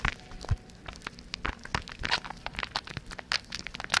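Soap foam on hands squished over the ears of a binaural microphone, crackling and popping close to the mic as a dense run of small, irregular crackles.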